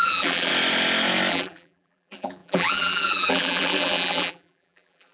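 Cordless drill driving screws into wood, running in two bursts of about two seconds each. Its whine rises quickly at the start of each burst as the motor spins up, then holds steady.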